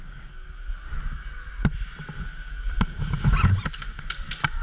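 Movement and handling noise of a player moving quickly on foot, with a low rumble and several sharp clicks and knocks, clustered in the second half.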